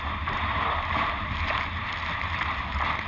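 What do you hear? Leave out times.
Water rushing and splashing along the bow of a Carbonology Atom surf ski running through small waves, with a low rumble of wind on the microphone.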